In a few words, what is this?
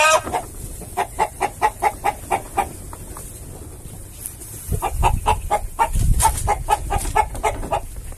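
chicken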